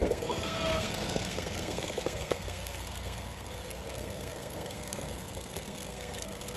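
Steady road noise inside a moving car: the engine running and tyres hissing on a wet road. A few light knocks come about half a second in.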